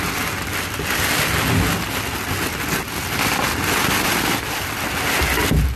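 Brown kraft packing paper crackling and rustling continuously as it is pulled and crumpled by hand, with a heavier thump near the end.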